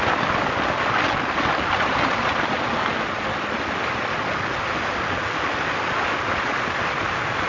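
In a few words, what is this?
road noise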